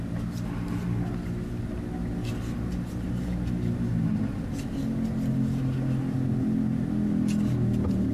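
Low hum of a running engine that grows louder toward the end, with a few faint light clicks.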